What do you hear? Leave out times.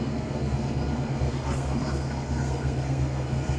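A fire engine's engine running steadily at a constant speed, a low even hum.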